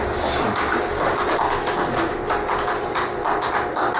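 Typing on a laptop keyboard: a quick, irregular run of clicking keystrokes.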